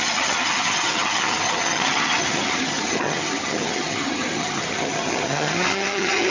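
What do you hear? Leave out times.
Band sawmill cutting a sonokeling (Indian rosewood) log into planks.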